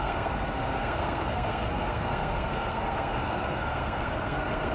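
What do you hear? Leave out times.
Steady rush of wind on the microphone over the running engine and road noise of a TVS Ntorq 125 single-cylinder scooter cruising at about 90 km/h, near its top speed.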